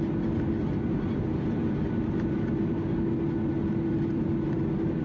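Boeing 737-900ER's CFM56-7B jet engines at taxi idle, heard inside the passenger cabin as a steady rumble with a steady hum.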